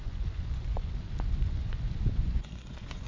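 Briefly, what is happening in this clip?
A low rumble of wind on the microphone.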